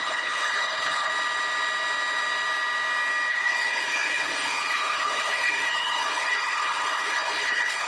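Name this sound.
lathe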